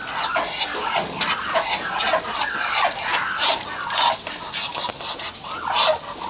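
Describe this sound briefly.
Muscovy ducks making a rapid, continuous run of short breathy calls.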